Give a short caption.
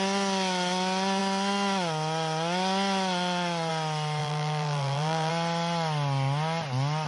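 Stihl MS 441 C-M Magnum chainsaw, a 70 cc two-stroke, bucking a downed dead tree into firewood rounds, its engine held at high revs with the pitch wavering as the chain works through the wood.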